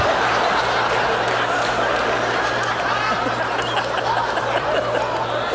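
A studio audience laughing together: many people's laughter blending into one steady wash.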